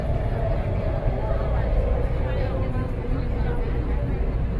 Taipei, Taiwan - Crying child
Crying child, Inside the MRT train, Sony PCM D50 + Soundman OKM II